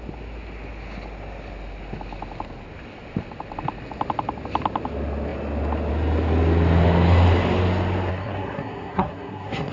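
A motor vehicle engine running close by with a steady low note, swelling to a peak about seven seconds in and then fading. Before it comes a quick run of clicks, and a few sharp knocks follow it near the end.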